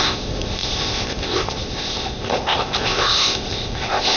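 Paper rustling and crinkling as a rolled diamond painting canvas is unrolled from its paper wrapping by hand, with small clicks throughout and one sharp tap a little past halfway.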